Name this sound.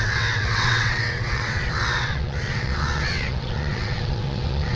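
train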